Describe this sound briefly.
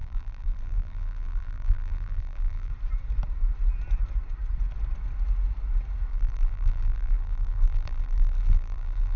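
Wind buffeting the microphone of a camera on a moving road bike, a loud, steady low rumble with tyre noise from the path.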